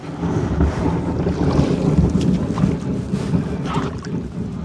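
Wind rumbling on the microphone while a canoe is paddled, with a few small splashes from the paddle. The rumble drops away right at the end.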